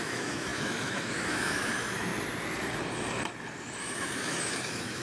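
Brushless electric motors of 1/10-scale RC dirt oval late model race cars running at speed, a high-pitched whine that rises and falls as the cars come past on and off the throttle, dipping briefly about three seconds in.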